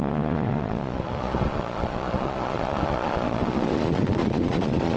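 Toyota LandCruiser 79 Series driving at highway speed: steady road and engine noise with wind buffeting the microphone, the buffeting getting louder in the last second and a half.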